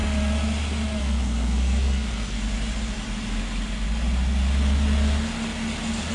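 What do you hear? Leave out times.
Volvo L70F wheel loader's six-cylinder diesel engine running and revving up and down as the loader manoeuvres and pushes into a gravel pile.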